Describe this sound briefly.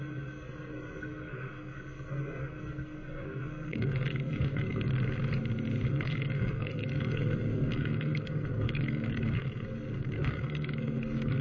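Aluminium workboat's engines running steadily under way, mixed with wind and water noise.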